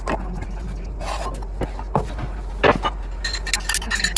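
Vegetable sticks set down on a plate with light taps and a couple of sharper knocks, then, from about three and a half seconds in, a spoon clinking quickly against a glass bowl as a dip is scraped out.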